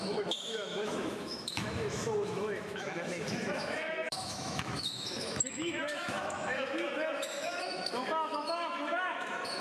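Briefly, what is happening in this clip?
A basketball being dribbled on a gym floor during play, with voices in the background, echoing in a large hall.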